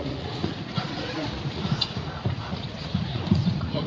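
A hushed pause before a wind band plays: low murmur of voices with scattered irregular knocks and shuffling on a hard floor.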